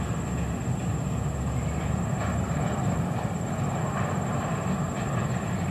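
Low, steady rumble of a Jakarta–Bandung high-speed train running through the tunnel below, heard from the ground above the tunnel.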